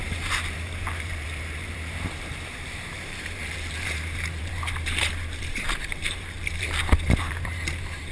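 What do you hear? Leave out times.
Surfski paddle strokes splashing in choppy water over a steady low drone.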